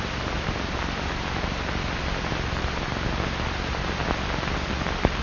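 Steady hiss with a low hum, the background noise of an old film soundtrack, with a few faint clicks near the end.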